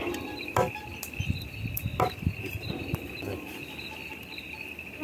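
Hatchet striking a wooden chopping board while butchering vizcachas: two loud chops about a second and a half apart, with a few lighter knocks between. Crickets chirr steadily throughout.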